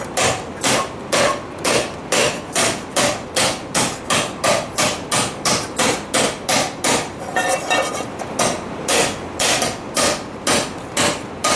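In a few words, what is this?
hammer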